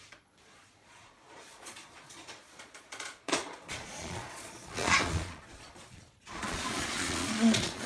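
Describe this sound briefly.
Cardboard and plastic packaging being handled and set aside: a few separate knocks.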